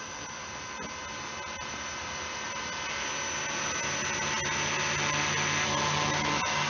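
The electric motors of a model AC-130 turn its propellers on the ground, making a steady high-pitched whine. A lower propeller hum joins about three seconds in, and the sound grows gradually louder.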